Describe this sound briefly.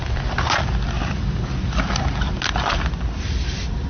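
Pruning shears cutting at a cabbage's leaves and stalk: a string of irregular sharp clicks and crisp snaps.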